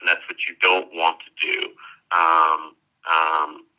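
Speech only: a man talking, in narrow-band audio with little above about 4 kHz, like a phone line.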